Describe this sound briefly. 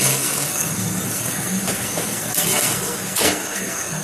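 A spatula clicking against a nonstick frying pan as a paratha is pressed and turned on it: two single sharp taps.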